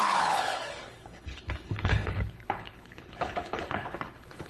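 Power drill fitted with a spin swaging bit spinning down, its whine falling in pitch and fading out over about the first second. A few light clicks and knocks follow.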